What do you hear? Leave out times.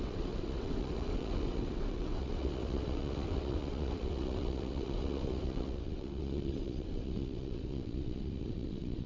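Honda CB600F Hornet's inline-four engine running at road speed, heard under heavy wind rumble on a helmet-mounted microphone.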